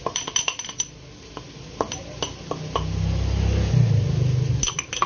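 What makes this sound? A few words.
sautéing food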